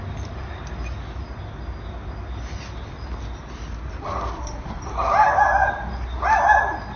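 A small dog yapping in three high-pitched bursts, starting about four seconds in, over a low steady rumble.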